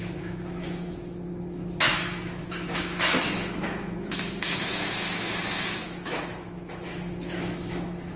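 MIG welding arc hissing and crackling, first in a few short bursts from about two seconds in, then in one longer run of about a second and a half. A steady low electrical hum from the workshop's welding equipment runs underneath.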